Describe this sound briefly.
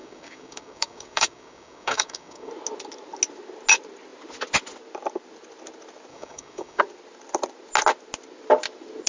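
Metal parts and a small tool clinking and clicking on an Albright contactor as it is dismantled by hand. The sharp, irregular taps come at uneven gaps.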